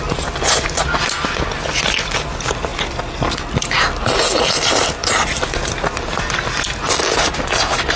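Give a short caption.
Close-miked eating sounds: biting into and chewing boiled chicken, with irregular wet clicks and smacks in bursts, and plastic-gloved hands pulling the meat apart.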